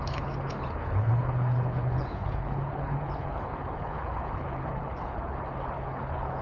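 Outdoor ambience: a steady low hum over a constant noisy wash, with faint scattered bird chirps. The hum rises briefly in pitch and level about one and a half seconds in.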